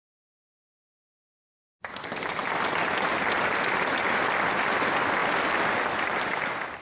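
Applause, many hands clapping. It starts suddenly about one and a half seconds in, runs for about five seconds and cuts off abruptly.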